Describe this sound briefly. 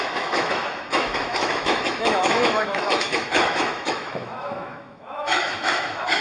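Long streams of rapid paintball marker fire ringing in a large hall with a metal roof: three spells that start and stop suddenly.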